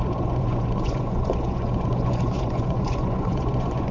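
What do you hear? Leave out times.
Steady rush of wind on the camera microphone and water along the hull of a sailboat under way.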